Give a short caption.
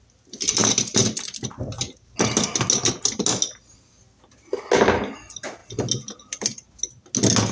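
Irregular metallic clinking and rattling, in clusters with quiet gaps, from a steel range-cord bracket plate and its metal cable connector being handled and worked with a screwdriver.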